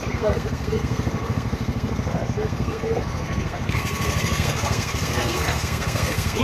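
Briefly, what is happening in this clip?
Voices talking over the steady running of the small engine of an antique-style amusement-ride car.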